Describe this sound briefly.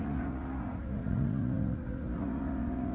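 2016 Ford Mustang GT's 5.0-litre Coyote V8 with a six-speed manual, heard from inside the cabin while driving at highway speed. The engine note rises and falls several times with the throttle, over steady road rumble.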